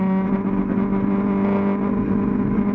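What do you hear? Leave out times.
Mk1 Toyota MR2 race car's mid-mounted four-cylinder engine under hard acceleration, heard from inside the cabin.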